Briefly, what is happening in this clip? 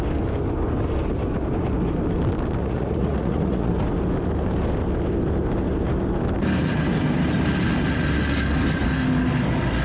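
Military vehicle under way: its engine runs steadily under a heavy, constant rumble.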